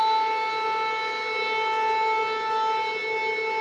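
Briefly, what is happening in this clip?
Air-raid siren wailing on a steady high pitch.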